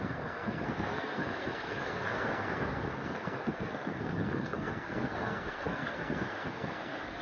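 Small waves washing in over shoreline boulders, a steady wash of water with small splashes breaking against the rocks now and then.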